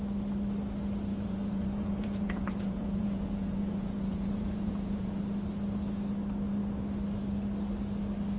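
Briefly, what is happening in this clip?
Aerosol spray paint can hissing in long bursts with brief pauses, over a steady low hum.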